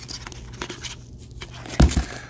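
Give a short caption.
Hands squeezing and pulling apart a bead-filled slime, giving scattered small crackles and clicks.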